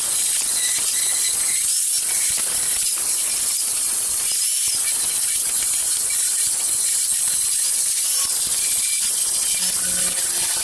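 Handheld angle grinder grinding down weld beads on a steel square-tube grille frame: a steady, mostly high-pitched grinding noise.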